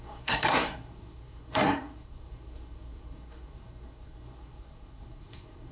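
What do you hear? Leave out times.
Heat tape being pulled and cut.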